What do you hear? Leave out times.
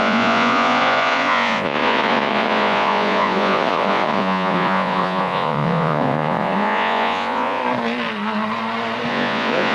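Rally cars (Peugeot 205s among them) driven hard through a special stage, their engines revving and dropping again and again as they shift gears and brake for corners.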